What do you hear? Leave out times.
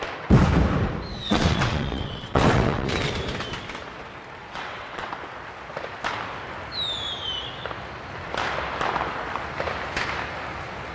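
Fireworks bursting: a string of booms and sharp cracks.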